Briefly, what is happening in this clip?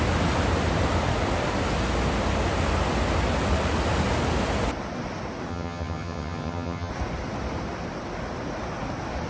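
A fast, high snowmelt river rushing steadily over rapids, a dense continuous roar of whitewater.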